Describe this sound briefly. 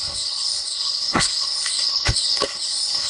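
A steady, high insect chorus, such as crickets, shrilling continuously. Scattered sharp taps and knocks come through it now and then.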